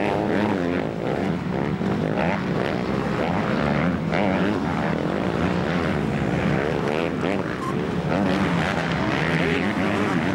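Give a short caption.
Several motocross bikes' engines running hard as they race along the dirt track.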